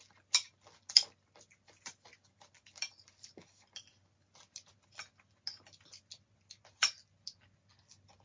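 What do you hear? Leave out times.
Metal fork and spoon clicking and scraping against ceramic plates as two people eat, in irregular sharp clinks, a few of them louder.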